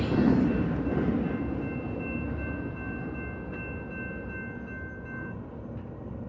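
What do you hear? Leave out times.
The last cars of a double-stack intermodal freight train rumble past and fade steadily into the distance as the train pulls away.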